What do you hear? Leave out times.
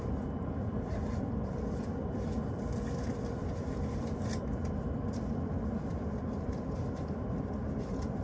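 Steady rumble and hum inside a Shinkansen passenger car, with an even low noise and two constant droning tones.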